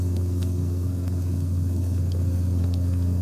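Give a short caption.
A steady low hum with a few fainter overtones above it, starting suddenly and unchanging throughout, with faint scattered crackles from a wood fire.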